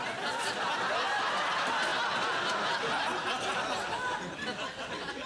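A studio audience laughing: many voices at once in a loud, sustained laugh that eases off near the end.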